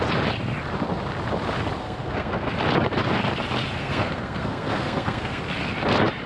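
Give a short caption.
Strong headwind buffeting the microphone of a skier's body-worn camera during a downhill run, a loud, gusting rush of wind noise.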